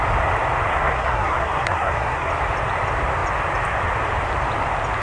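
Freight train hauled by a Škoda "laminátka" electric locomotive approaching from a distance: a steady, even rumble that holds at the same level.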